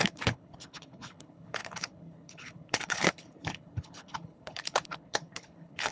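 Scissors snipping the ends off foil trading-card packs: groups of quick sharp clicks with some crinkling of the wrapper.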